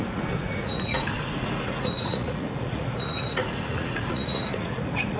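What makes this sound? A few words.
patient monitor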